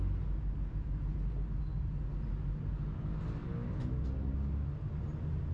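Road traffic running as a steady low rumble, with a vehicle engine passing about three to five seconds in. A few light clicks come near the middle.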